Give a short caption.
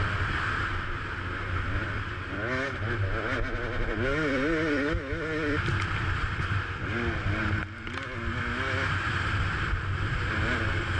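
KTM 200 XC-W two-stroke single-cylinder dirt bike engine running at speed, revving up and down with the throttle, under heavy wind rumble on a helmet-mounted microphone.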